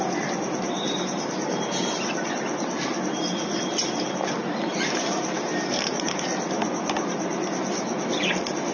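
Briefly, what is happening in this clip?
Finches and a budgerigar bathing in a shallow clay water bowl: water splashing and wings fluttering in short bursts, with a few brief chirps, over a steady hiss.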